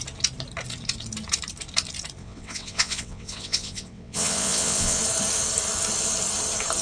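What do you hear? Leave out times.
Tap water running into a sink over hands being washed.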